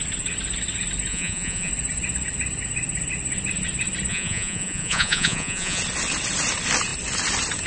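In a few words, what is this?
insects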